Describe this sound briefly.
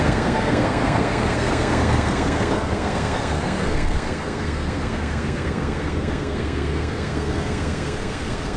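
Road traffic: cars and heavier vehicles passing, a continuous engine and tyre rumble.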